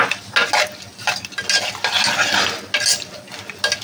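A spoon stirring chopped raw mango, green chillies and soaked seeds in water inside an aluminium pressure cooker: a quick, irregular series of wet scrapes and light knocks against the pot.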